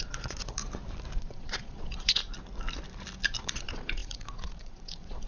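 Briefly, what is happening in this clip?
Close-miked eating of small spicy sea snails: the meat is sucked from the shells and chewed, with many sharp, irregular mouth clicks and smacks.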